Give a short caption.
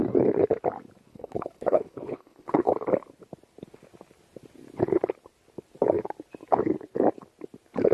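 Stomach growling with hunger.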